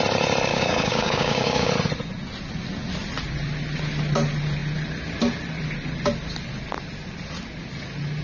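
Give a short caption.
Stihl MS 381 two-stroke chainsaw cutting through a teak log, its engine speed sagging and recovering again and again as the chain bites into the wood.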